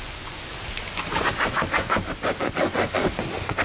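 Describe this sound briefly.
A fluffy towel scrubbing a plastic truck door panel in rapid back-and-forth strokes.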